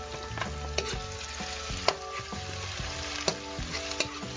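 Chopped garlic, onion, ginger and chili sizzling in hot oil in a wok while a spatula stirs them, with several sharp clicks of the spatula against the pan; the loudest comes about two seconds in.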